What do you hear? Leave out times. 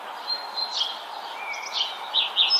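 Small songbirds chirping and calling.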